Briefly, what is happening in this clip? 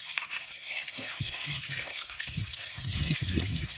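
Water trickling and gushing steadily through a gap in a mud dam into a woven fish-trap basket.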